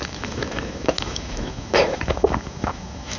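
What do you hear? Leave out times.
Close-miked chewing of bread and white beans in tomato sauce, with scattered soft wet mouth clicks.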